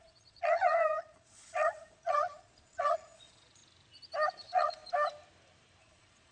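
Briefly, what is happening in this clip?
Beagles giving tongue as they work a rabbit's scent line.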